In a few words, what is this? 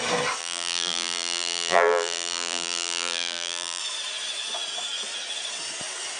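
dog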